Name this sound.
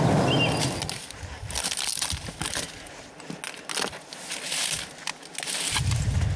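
footsteps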